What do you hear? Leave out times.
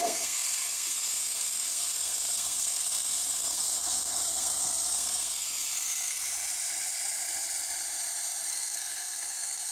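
Creek water running over small waterfalls in the rock, heard as a steady hiss.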